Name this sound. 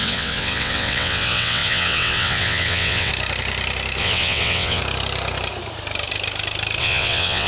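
tractor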